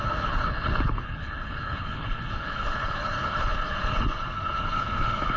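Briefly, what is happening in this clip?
Talaria Sting electric dirt bike riding a dirt trail: the electric motor and drivetrain whine, rising and falling with speed, over a rumble of tyres and suspension on the dirt with scattered knocks from bumps.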